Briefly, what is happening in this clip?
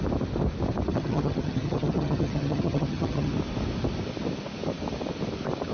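Wind buffeting the microphone: an uneven low rumble with many short gusty pulses.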